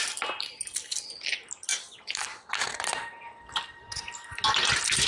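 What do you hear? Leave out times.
A small freshly caught fish being handled and unhooked over a steel bowl: scattered wet flaps, drips and rustles of the line.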